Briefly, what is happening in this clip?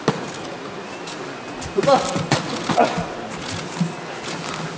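Occasional dull thuds of boxing gloves landing, with short shouts from ringside over a quiet arena.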